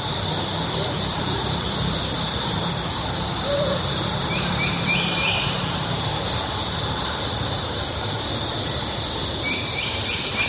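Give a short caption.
Steady high-pitched chorus of forest insects.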